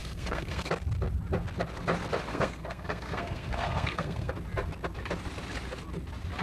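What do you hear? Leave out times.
Crackling, skipping playback of a badly deteriorated 16mm magnetic film soundtrack: irregular clicks and pops over a steady low hum.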